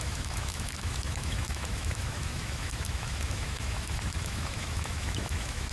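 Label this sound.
rain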